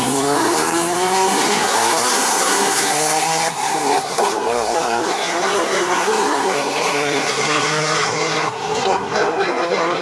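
Lamborghini Diablo SV's V12 accelerating hard as the car pulls away down a drag strip, its note climbing steadily through the revs, with two upshifts about three and a half and eight and a half seconds in.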